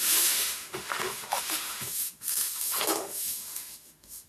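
A hand rubbing parchment paper laid over a diamond painting canvas, a few swishing strokes, pressing down a crease in the canvas to flatten it.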